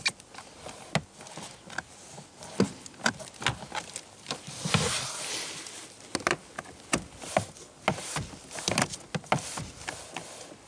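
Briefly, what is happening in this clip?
Hand tools working the mounting screws of an HVAC blower motor in its plastic housing: irregular sharp clicks and ticks, some in quick runs like a ratchet turning, with metal tool tapping on plastic.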